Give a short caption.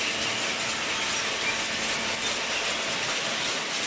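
Cardboard baler line running: the inclined chain-driven slat conveyor carries loose cardboard up into the baler with a steady mechanical clatter and rattle, over a faint machine hum.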